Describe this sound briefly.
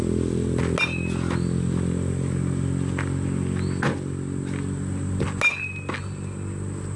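A baseball bat hitting pitched balls in batting practice.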